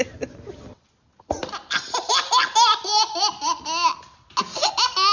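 A toddler laughing in quick repeated bursts of giggles, ending in a longer, higher laugh; there is a brief gap of silence about a second in.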